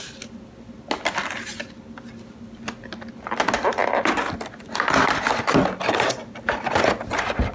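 Short rustles of paper booklets being handled. Then a clear plastic packaging tray crackles and clatters as a clamp is worked out of it, louder and denser in the second half.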